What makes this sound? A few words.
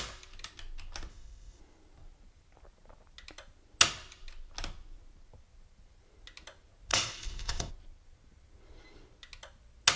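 RCD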